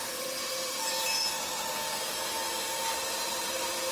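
A 14-inch Rikon bandsaw with a 5/8-inch resaw blade cutting lengthwise through a thick wooden beam: the blade's steady cutting noise over the motor's hum, growing louder briefly about a second in.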